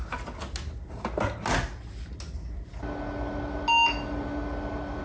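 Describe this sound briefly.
Handling noises from an open 386 desktop case: rustling and a few sharp clicks.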